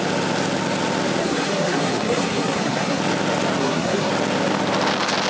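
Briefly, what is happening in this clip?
A ship's engines running with a steady drone.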